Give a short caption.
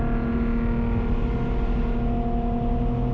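Nissan Skyline R32 GT-R's RB26DETT twin-turbo straight-six heard from inside the cabin while cruising, its engine drone slowly rising and falling in pitch with road speed.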